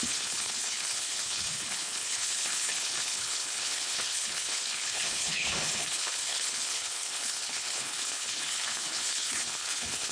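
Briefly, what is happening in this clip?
Beef burger patties sizzling steadily in a hot non-stick frying pan.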